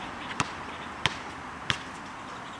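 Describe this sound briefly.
Basketball bounced on an asphalt court.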